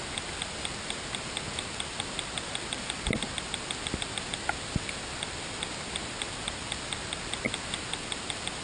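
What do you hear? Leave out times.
Underwater sound picked up by a GoPro in its waterproof housing: a quiet hiss with about fifteen scattered knocks and clicks.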